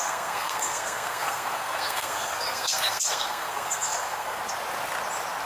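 Songbirds giving short, high chirps: a quick run of chirps at the start and two sharp chip notes about two and a half seconds in, over a steady background rush.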